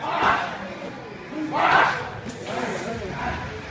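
Muay Thai pad work: two short shouts, each landing with a strike on the pads, about half a second and two seconds in, over general gym noise.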